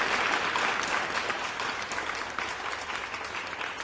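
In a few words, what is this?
applause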